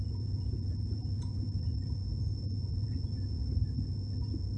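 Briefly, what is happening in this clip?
Cabin noise inside an ATR 72 turboprop airliner on approach: a steady low drone of the propellers and engines over a rumble, with a thin high-pitched whine running alongside.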